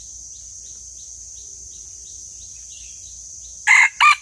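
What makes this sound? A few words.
rooster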